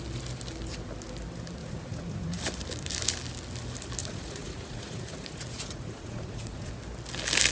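Slime being stretched by hand, mostly very faint with a few soft clicks. Near the end it is squeezed together, giving a louder run of crackling, popping clicks.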